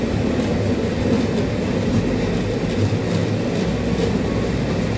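A pedal-powered rail bike's steel wheels rolling along the rails, a steady low rumble with a few faint clicks.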